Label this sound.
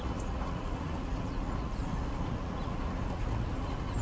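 vehicle engine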